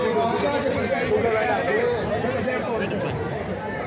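A crowd of people talking over one another, many overlapping voices chattering at once with no single clear speaker.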